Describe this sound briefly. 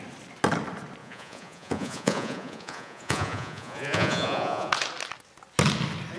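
A volleyball being struck in play in a large gymnasium.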